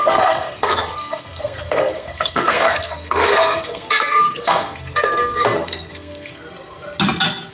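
Metal spoon stirring and scraping dry fruits (almonds, cashews, pistachios, raisins) frying in a little oil in a metal pot. It makes a series of irregular scrapes and clinks, roughly one or two a second, some with a short metallic ring, thinning out after about six seconds.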